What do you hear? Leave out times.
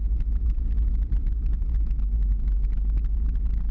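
Steady low rumble of a car driving slowly, heard from the vehicle carrying the camera.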